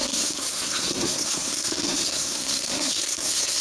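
Oak and manzanita wood fire in a Weber kettle grill crackling and hissing with a few faint sharp pops, while the flames are fanned with waves of the grill lid.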